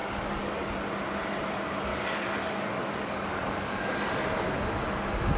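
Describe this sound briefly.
Japan Airlines Boeing 787's jet engines running at takeoff power during its takeoff roll and liftoff: a steady jet noise with a faint whine, growing louder in the later part.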